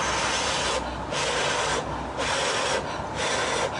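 A person slurping noodles from chopsticks: four breathy slurps, about one a second.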